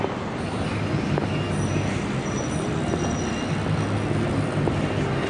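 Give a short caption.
City street ambience with a steady low rumble of motor traffic.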